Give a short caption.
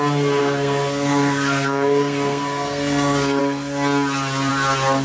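Electric orbital sheet sander running steadily while sanding the edge of an MDF panel, a constant motor hum whose pitch and loudness waver slightly as it is pushed back and forth along the edge.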